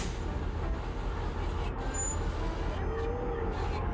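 Narrow-gauge children's railway train making a steady low rumble.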